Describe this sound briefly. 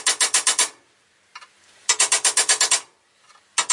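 Ball-pein hammer tapping a centre punch, metal on metal, to peen over the cut-off end of a bolt in a pillar drill's metal cowling. A few single taps come first.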